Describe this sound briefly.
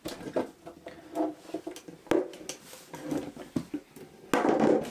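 IKEA Lack side table being handled as its legs are folded on 3D-printed hinges: irregular knocks and rustling, with three sharp clacks spread through.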